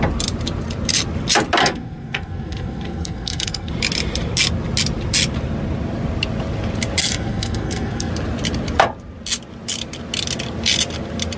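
Allen key working the mounting bolts of a Tremec TKX shifter: irregular sharp metal clicks and clinks, with a louder one about nine seconds in.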